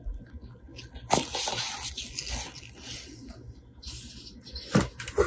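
Handling of the stainless carafe and filter basket of a coffee maker as they are set in place: two knocks, with rustling and scraping between them.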